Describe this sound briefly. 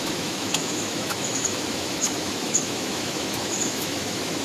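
Steady hissing outdoor background noise, with a few scattered soft clicks and faint short high chirps.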